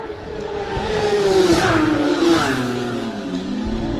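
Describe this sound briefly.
A racing superbike passing at high speed.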